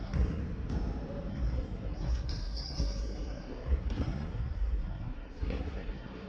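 Basketball bouncing on a wooden gym floor with players' footsteps: irregular thuds echoing in a large sports hall.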